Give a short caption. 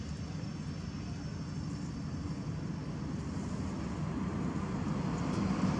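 Steady outdoor background noise like distant road traffic, with faint voices.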